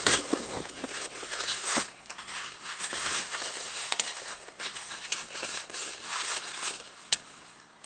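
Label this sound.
plastic wrap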